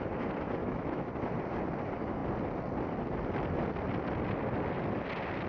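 Loud, steady wind buffeting the microphone, over the wash of sea waves against the shore rocks.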